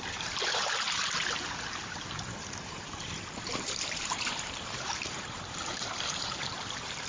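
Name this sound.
lapping waves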